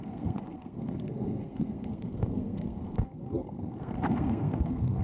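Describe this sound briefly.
Muffled, churning water and bubbling gurgles picked up by an action camera held underwater, the sound dull and heavy with almost nothing high-pitched.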